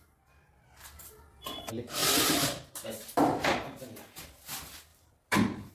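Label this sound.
cordless drill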